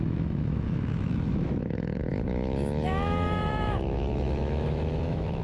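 Motorcycle engine running hard on track, heard from an onboard camera with wind rush, its pitch climbing about halfway through as it accelerates.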